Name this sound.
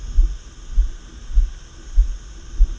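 footsteps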